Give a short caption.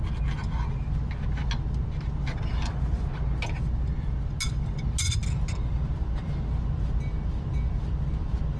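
A hand wrench clinking and scraping against air-line fittings as a cracked air brake hose is unscrewed from a truck's chassis.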